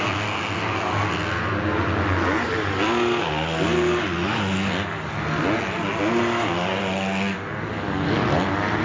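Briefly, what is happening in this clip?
Several motocross bike engines revving on the track, their pitch climbing and dropping again and again with throttle and gear changes.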